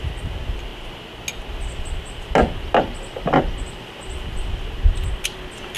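Three sharp knocks in quick succession in the middle, with a few faint clicks around them: metal hand tools being handled as work on the engine fasteners begins.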